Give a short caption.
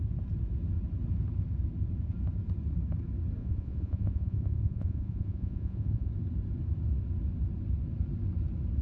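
Steady low rumble of airflow and engines heard inside the cabin of a Boeing 777-300ER airliner on final approach, with a few faint ticks.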